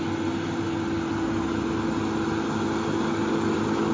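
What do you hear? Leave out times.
Diesel engine of a Hino FG 260 Ti truck hauling a loaded semitrailer, running steadily and getting louder as it approaches and passes close by. Its engine note falls and rises a few times along the way.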